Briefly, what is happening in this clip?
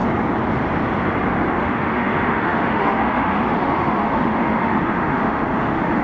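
Jet airliner engine noise: a loud, steady roar.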